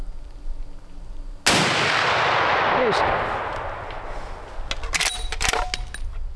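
A single shot from a Henry lever-action rifle in .45-70 Government about one and a half seconds in, its report rolling away over about two seconds. A few seconds later comes a short cluster of metallic clicks and clanks from the lever being worked.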